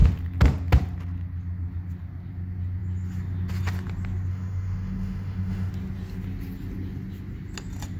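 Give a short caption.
A metal pick clicks and scrapes against the metal of an opened fuel pump body, clearing rust and sediment out of the pump's inlet and valve pockets, with sharp clicks in short clusters.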